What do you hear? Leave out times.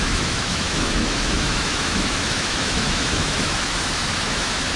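Heavy rain falling steadily, with rolling thunder.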